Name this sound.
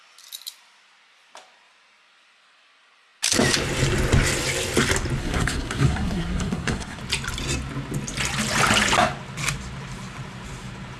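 knife chopping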